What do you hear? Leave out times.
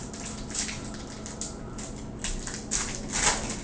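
Foil football card pack crinkling as it is picked up, handled and torn open.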